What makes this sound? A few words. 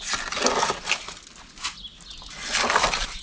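hand tool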